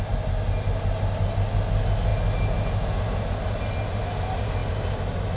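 GB Railfreight Class 60 diesel locomotive's engine running steadily with a low hum, the loco barely moving at the head of its freight train.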